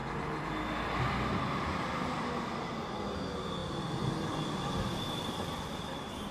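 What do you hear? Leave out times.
Electric tram running on rails.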